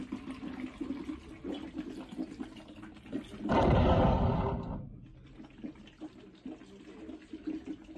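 Water bubbling in a plastic bottle as air is blown into it through a straw: a blow-bottle breathing exercise for lung rehabilitation, bubbling in a quick, steady flutter. About three and a half seconds in, a louder rush of noise lasts just over a second.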